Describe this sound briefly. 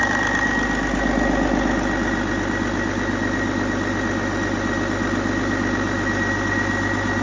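A Detroit Diesel DD15 14.8-litre inline-six diesel engine idling steadily, with a thin high whine held over the engine note.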